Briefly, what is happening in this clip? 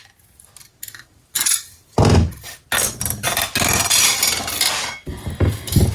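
Hand tin snips cutting a small segment out of a thin stainless-steel sheet cover, heard as a few sharp snips and clicks.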